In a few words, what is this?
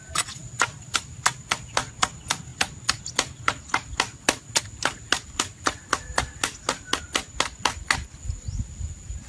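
chopping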